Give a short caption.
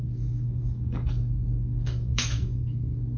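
Plastic Lego pieces being handled and pressed together: scattered small clicks.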